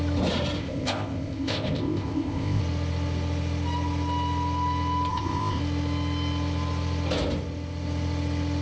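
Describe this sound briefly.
2008 Freightliner M2 106 rear-load garbage truck running a packer cycle: the diesel engine drones steadily under hydraulic load as the packer blade sweeps the hopper and compacts the bags.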